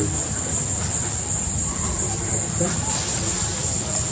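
Insects singing in a steady, unbroken high-pitched drone.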